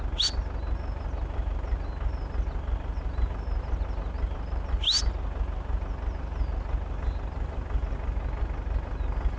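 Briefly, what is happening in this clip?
Tractor engine running steadily with a low rumble.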